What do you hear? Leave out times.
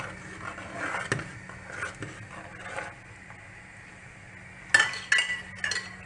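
A spoon stirring soup in a cooking pot, with scattered clinks and knocks against the pot.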